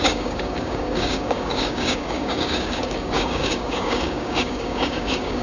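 Curved kitchen knife paring half-set plaster fill on the rim of an earthenware pot: faint, repeated short scraping strokes with small clicks. The plaster is still soft enough to cut cleanly without turning to dust.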